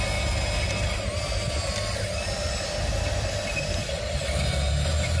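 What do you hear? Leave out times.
Electric motors and gearboxes of a Huina radio-controlled excavator whining steadily as it drives its tracks and works its arm.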